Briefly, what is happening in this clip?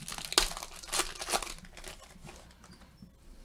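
A foil trading-card pack being torn open.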